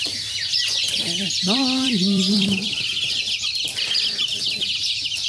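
A cage of young chicks cheeping without pause, a dense chorus of many short high peeps. One lower, drawn-out call wavers in pitch about one and a half seconds in.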